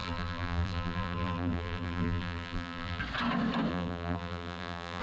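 Wind buffeting the microphone over the low, steady running of a wheeled excavator's diesel engine.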